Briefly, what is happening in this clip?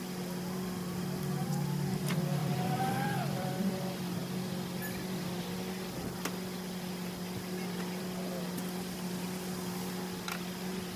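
Tow truck's engine idling steadily, with a few sharp metal clanks and clicks as the wheel-lift is unhooked and the car is set down.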